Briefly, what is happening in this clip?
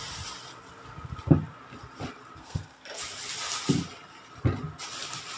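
Groceries being taken out and set down on a table: a series of irregular knocks and thumps, with stretches of plastic-bag rustling in between.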